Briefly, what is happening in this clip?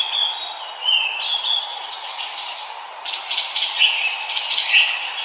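Chorus of forest songbirds singing and chirping in many short, overlapping phrases, over a steady background hiss.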